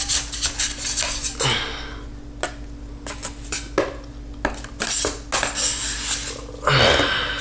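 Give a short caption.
Metal ice cream spatulas scraping and chopping across a metal cold plate in irregular strokes with sharp taps. The frozen layer crumbles into flakes and chips instead of rolling.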